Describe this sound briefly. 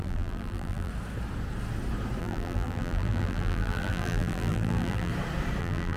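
Road traffic noise from a busy city street.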